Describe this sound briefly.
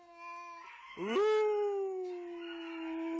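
Long, drawn-out howling notes: a short steady one.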